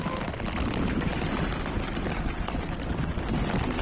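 Rain falling on a fishing boat at sea, with wind: a steady hiss flecked with many small drop ticks.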